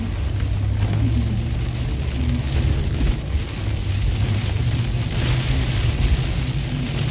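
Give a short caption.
Heavy rain falling on a moving car's roof and windshield, heard from inside the cabin over the low rumble of the car and its tyres on the wet road.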